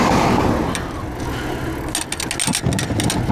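Fat bike rattling and clattering over cracked, bumpy asphalt: a quick run of sharp knocks and clicks starting about two seconds in. Before that comes a steady rush of wind and tyre noise.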